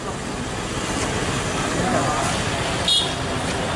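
Roadside street sound: steady traffic noise with people talking, and a short high-pitched tone about three seconds in.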